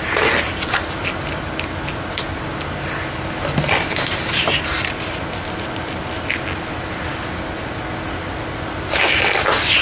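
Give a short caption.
Pages of a photo book being handled and turned: soft paper rustles and small ticks.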